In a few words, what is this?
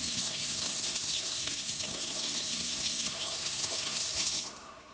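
water tap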